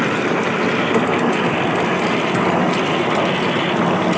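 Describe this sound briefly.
Automatic barbed-wire making machine running steadily: a loud, continuous clatter of gears and the wire-twisting mechanism.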